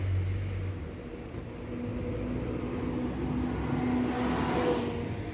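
Motor traffic on a city street: a deep engine rumble at first, then a steadier engine hum that swells and fades away near the end as a vehicle passes close.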